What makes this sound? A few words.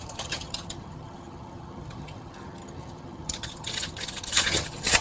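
card pack wrapper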